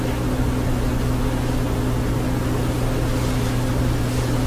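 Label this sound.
budgerigar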